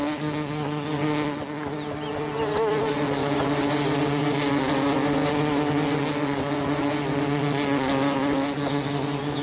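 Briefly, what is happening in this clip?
Flying insects buzzing in flight: a steady, low, droning wing buzz that swells and fades as they pass close.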